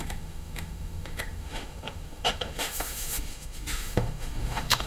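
Paper rustling as the pages of a thick booklet are flipped and handled: a scatter of light ticks and page noises, with a longer sliding rustle about halfway through.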